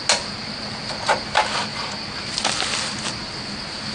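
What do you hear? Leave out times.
A steady high-pitched insect buzz from the forest.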